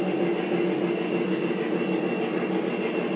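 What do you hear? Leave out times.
Model freight train rolling past on the layout track: a steady rolling rumble of the cars' wheels on the rails, with a steady hum running under it.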